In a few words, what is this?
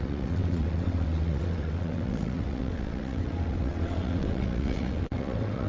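room hum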